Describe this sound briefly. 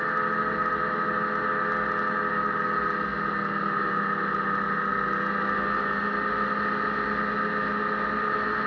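Ski-Doo snowmobile engine running at a steady, even pitch while the sled cruises over snow, heard from the rider's seat.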